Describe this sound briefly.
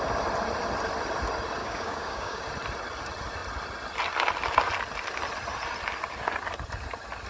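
Wind rush on the microphone and tyre noise from an e-bike rolling along a paved road, gradually fading.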